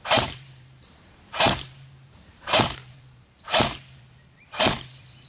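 Barra 400E lipo-battery electric (AEG) BB rifle firing .177 steel BBs on semi-auto: five single shots about one a second, each a sharp crack followed by a short low hum.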